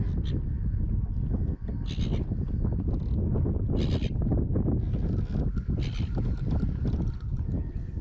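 Wind buffeting the microphone, a heavy low rumble throughout, with several brief hissing bursts; the clearest come about two and four seconds in.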